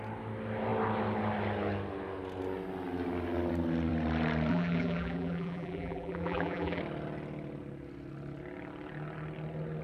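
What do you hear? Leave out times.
Two Van's RV-7 and RV-8 propeller planes flying aerobatics in close formation, their piston engines and propellers running together as they climb and dive through a loop.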